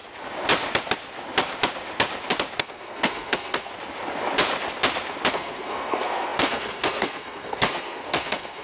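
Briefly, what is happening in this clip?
Consumer aerial fireworks going off in a rapid salvo.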